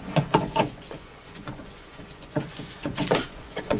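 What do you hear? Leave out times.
Light scattered clicks, taps and rustles from gloved hands handling the wiring harness and plastic connectors inside a stripped car door.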